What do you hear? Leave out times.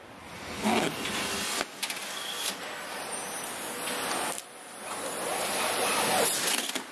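Automatic door packaging machine running: a noisy mechanical whir that swells and fades as the cardboard-wrapped door moves along the conveyor. Sharp clicks and knocks come at irregular moments.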